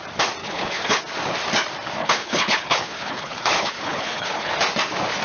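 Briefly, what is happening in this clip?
Lesli Counterstrike 49-shot fireworks cake firing.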